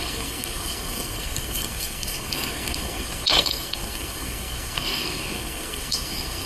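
Small sharp clicks from handling metal circular knitting needles and a small plastic bag of parts: the loudest a little under three and a half seconds in with a lighter one just after, another about six seconds in.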